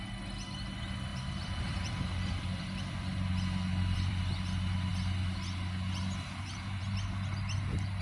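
A 3000/3100 class diesel railcar set pulling away, its diesel engines giving a steady low drone that grows louder partway through and then eases as the train draws off. There is a sharp knock near the end.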